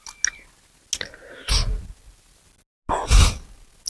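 Mostly near quiet, with a faint click about a second in and a short breath or sigh near the end.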